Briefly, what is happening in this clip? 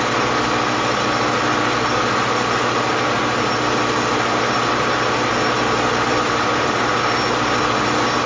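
Small metal lathe running steadily, a constant hum with a faint whine above it, as its cutter turns a nylon workpiece in a test cut at a spindle speed the machinist judges a little too fast for the nylon.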